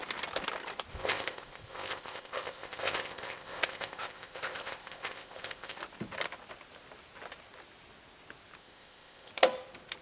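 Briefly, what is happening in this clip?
Clear plastic sheeting rustling and crinkling as it is handled.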